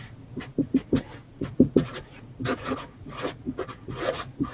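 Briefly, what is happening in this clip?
Felt-tip marker writing on paper: faint short strokes in quick, uneven succession as letters are written one after another.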